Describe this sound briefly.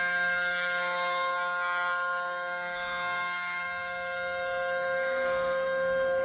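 ACA P-15 rotating electromechanical outdoor warning siren sounding a steady tone for its monthly test, the tone swelling and fading as the horn turns.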